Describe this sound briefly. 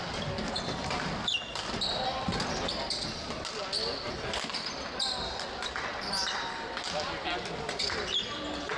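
Badminton rally on a hardwood gym floor: sharp racket strikes on the shuttlecock and short high squeaks of court shoes, with voices chattering around the hall.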